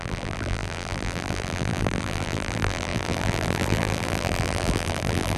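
Steady city street traffic noise: a low engine rumble and the hiss of passing vehicles.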